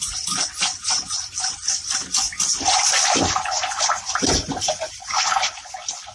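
A wire whisk stirring thin béchamel sauce in a stainless steel pot, in the early stage just after the milk has been whisked into the butter-and-flour roux. The liquid sloshes, and the whisk's wires clatter against the pot in repeated light clicks.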